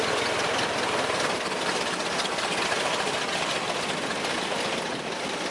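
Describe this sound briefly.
Vintage Ford cars driving past one after another, their engines running under a steady rushing noise.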